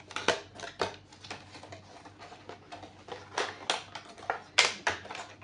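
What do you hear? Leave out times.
Cardboard and plastic packaging of a hair dye shampoo handled close to the microphone: irregular clicks and taps.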